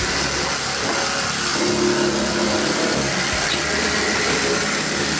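A motor running steadily: a constant low hum with an even hiss over it.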